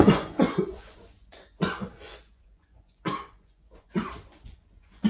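A man coughing repeatedly, a cough or a quick pair of coughs about every second: a sip of his drink has gone down the wrong way.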